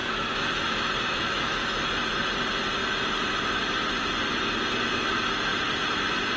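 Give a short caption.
Steady, loud din of machinery running in a ship's engine room, with several constant high whines over a broad rush of noise.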